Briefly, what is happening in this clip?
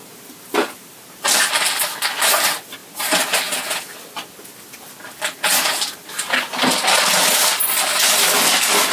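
A plastic bag crinkling and rustling as chicken wings are shaken in dry batter mix inside it, in several uneven bouts with short pauses between.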